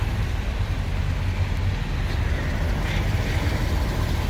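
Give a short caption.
A car engine idling with a steady low rumble.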